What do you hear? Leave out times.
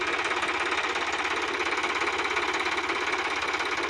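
Sonalika DI-50 RX tractor's diesel engine running steadily with a fast, even clatter.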